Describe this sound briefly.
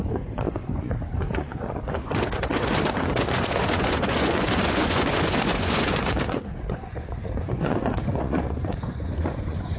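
Road and wind noise inside a van moving at highway speed: a loud, steady rushing with a low rumble.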